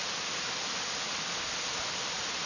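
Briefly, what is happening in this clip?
Steady rushing of a waterfall, an even hiss of falling water with no change.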